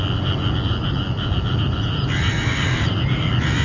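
Insects trilling steadily in a high, pulsing band, with two louder, harsher buzzes of under a second each, about halfway through and near the end, over a low rumble.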